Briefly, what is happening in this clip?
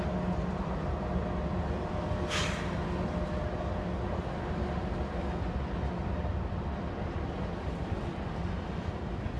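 Freight train of covered grain hopper cars rolling past: a steady rumble of wheels on the rails.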